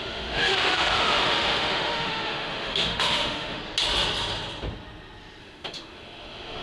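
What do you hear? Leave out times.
Turbofan convection oven's fan running steadily.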